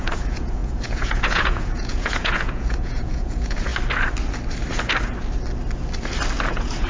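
Paper rustling in short, scattered bursts as pages are turned and shuffled.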